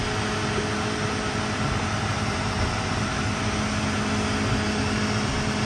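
Steady low electrical hum with an even fan-like hiss over it, as of a cooling fan or mains-powered equipment running.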